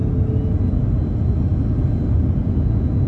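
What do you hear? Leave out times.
Cabin noise of an Airbus A330-200 on final approach, heard from a seat over the wing: a steady low rumble of airflow and its General Electric CF6 engines.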